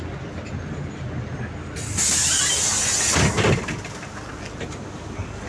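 Inside a 2014 PAZ-4234-05 bus, its diesel engine running steadily. About two seconds in comes a burst of air hiss, then a loud double clunk.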